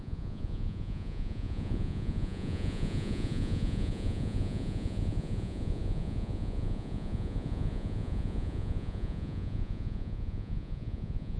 舊香蘭, Jiuxianglan, Taimali Township - At the beach
At the beach, Sound of the waves
Binaural recordings, Sony PCM D100+ Soundman OKM II